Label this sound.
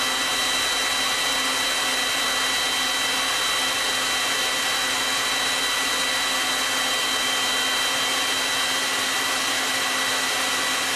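heat gun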